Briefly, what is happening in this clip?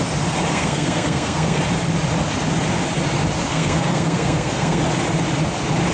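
Container freight train behind an electric locomotive passing close by.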